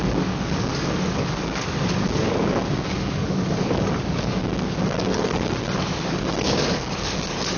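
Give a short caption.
Steady low rumble of a car's road and engine noise inside the cabin while driving, with the crinkling rustle of a shiny PVC rain suit as the wearer moves.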